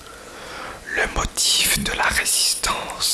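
Close-miked whispering: a voice reading aloud in French. It starts about half a second in, after a quiet pause, and runs in breathy phrases with short gaps between them.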